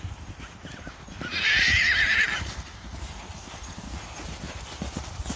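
Herd of mares and young horses galloping across grass, their hoofbeats a dull, uneven thudding. One horse gives a loud, wavering whinny a little under one and a half seconds in, lasting about a second.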